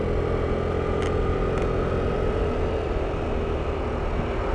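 Motorbike engine running steadily at cruising speed, with an even wind and road rumble.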